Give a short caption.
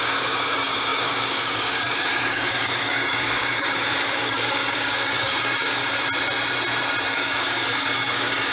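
Handheld embossing heat tool blowing steadily, a fan's rush with a high whine, as it melts silver embossing powder on a card.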